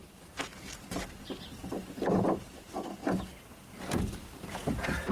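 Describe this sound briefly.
Irregular knocks, clatters and scrapes from clamps and a plywood transom board being handled and fitted into a boat hull.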